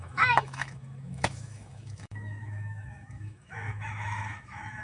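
Backyard chickens: a short, loud, high squawk less than a second in, then a rooster crowing for about a second near the end, over a low steady hum. A single sharp click about one and a half seconds in.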